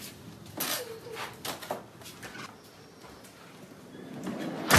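Soft knocks and rustles from a cardboard toy box being picked up off a tiled porch and carried indoors, then a short, loud thump and rush just before the end.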